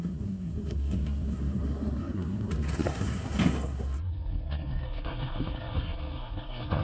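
A hooked bass splashing at the water's surface beside the boat, with brief bursts of thrashing, over a steady low rumble.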